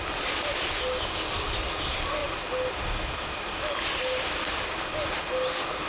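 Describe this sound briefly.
Common cuckoo calling in the distance.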